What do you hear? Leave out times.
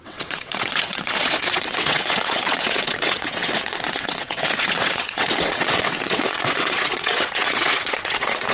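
Crinkling of a sealed protein bar's metallised plastic wrapper as it is picked up and turned over in the hands.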